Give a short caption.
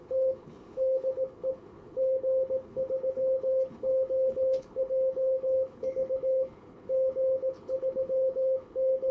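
Morse code sidetone from an Icom IC-7300 transceiver's memory keyer, sending the stored CW message "TEST TEST DE G3OJV" while transmitting. A single mid-pitched beep keyed on and off in dots and dashes at a steady speed.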